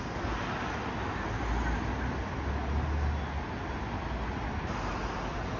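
City street ambience: steady traffic noise with a low rumble that grows louder around the middle.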